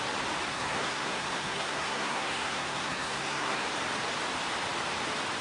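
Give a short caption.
Rain falling with a steady, even hiss.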